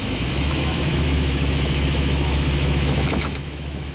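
Scania OmniCity bus engine heard from inside the passenger saloon while under way. It is a steady low drone that grows stronger about half a second in and drops back a little after three seconds, when a few sharp rattling clicks sound.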